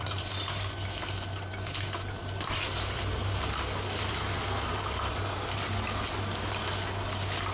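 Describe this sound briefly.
Cut okra being tossed and mixed with a dusting of cornflour: a run of light, scattered pattering and small clicks, over a steady low hum.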